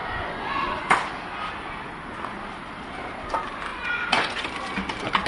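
Scrap wooden boards knocking and clattering as they are handled. There is one sharp knock about half a second in, then a quick run of knocks in the second half.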